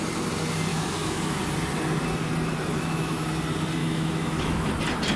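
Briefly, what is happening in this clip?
Hitachi Zaxis 350 LCN excavator's six-cylinder diesel engine working under hydraulic load while digging, its note stepping up and down as the boom and bucket move.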